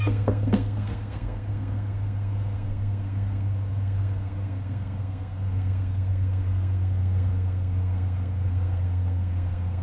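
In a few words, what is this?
cat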